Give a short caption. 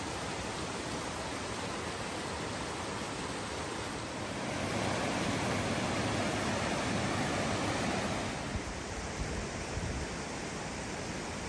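Fish Creek Falls, a waterfall, rushing in a steady hiss of falling water.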